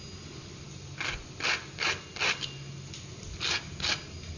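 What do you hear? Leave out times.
A metal fork's tines scraping and tapping across the crisp, golden fried crust of aloo tikki (potato patties), giving about ten short, sharp, crunchy scratches in irregular clusters. The sound is meant to show how crispy the patties turned out.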